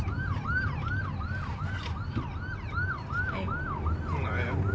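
Siren in a rapid yelp, its pitch sweeping up and down about three times a second and fading near the end. It is heard from inside a moving car over steady low road rumble.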